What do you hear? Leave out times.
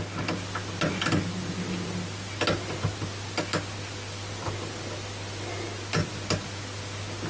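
Lock pick clicking and scraping against the pin tumblers of a brass Securit double euro cylinder lock held under a tension wrench: short, sharp, irregular clicks. A steady low hum runs underneath.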